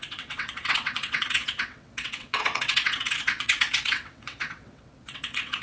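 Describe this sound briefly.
Tofu 60 mechanical keyboard with lubed, filmed SP-Star Meteor Orange linear switches, PBT Cherry-profile keycaps, case foam and a tape mod, typed on fast: runs of rapid keystrokes broken by brief pauses.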